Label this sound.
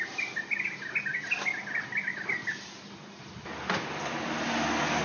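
bird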